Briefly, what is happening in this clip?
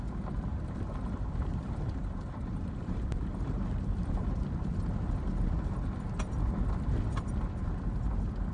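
Car driving over a rough dirt track, heard from inside the cabin: a steady low rumble of engine and tyres on gravel, with a few sharp knocks and rattles as it hits bumps.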